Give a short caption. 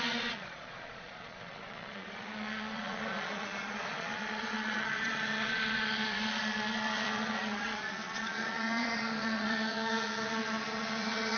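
Several tuned two-stroke racing scooters running hard around a track, their overlapping engine notes rising and falling as they brake and accelerate through the corners.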